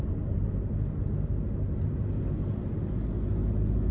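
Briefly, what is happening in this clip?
Car driving on a road.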